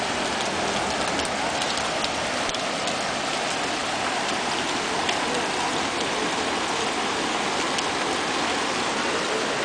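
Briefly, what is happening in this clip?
Swollen river in flood and muddy floodwater rushing, with rain falling.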